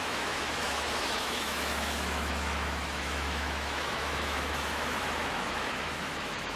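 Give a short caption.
Wuppertal Schwebebahn suspension railway car coming along its overhead steel rail and passing overhead, mixed with street traffic below. It is a steady rushing noise with low hums that shift in pitch.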